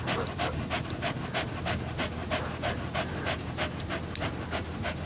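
Small dog panting fast and faintly, about four quick breaths a second, out of breath after rough wrestling play.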